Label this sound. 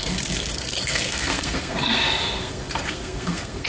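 watering can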